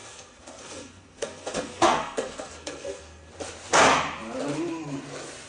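Kicks smacking into padded spherical glove mitts: two loud strikes about two seconds and four seconds in, with fainter knocks between.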